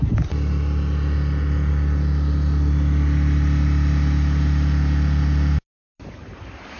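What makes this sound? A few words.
boat engine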